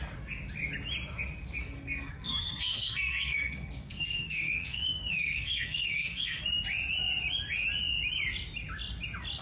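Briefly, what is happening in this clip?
Many birds chirping and twittering together in a dense chorus, short calls overlapping almost without a break.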